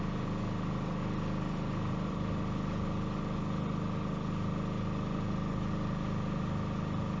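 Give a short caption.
Miele Supertronic W5000 front-loading washing machine spinning its drum at 1600 rpm: a steady motor hum with a constant higher whine, holding at top spin speed.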